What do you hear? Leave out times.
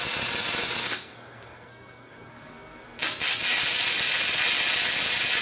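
Small 125 amp flux-core wire-feed welder tack welding steel gussets.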